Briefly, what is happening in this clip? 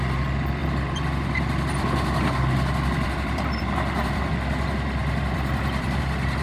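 Komatsu PC38 mini excavator's diesel engine running steadily as the hydraulics work the arm and bucket in gravel.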